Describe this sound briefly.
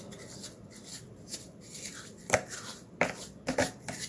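Stiff-bristled brush scrubbing the oily metal of a vintage Suffolk small engine with cleaning agent: irregular scrubbing strokes.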